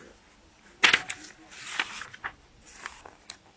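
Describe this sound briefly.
Glossy magazine pages being turned and handled by hand: a series of soft, short paper rustles and slides.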